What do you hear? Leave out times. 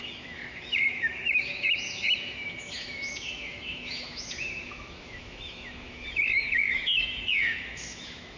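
Several songbirds singing in deciduous woodland, overlapping songs and quick trills over a faint steady background.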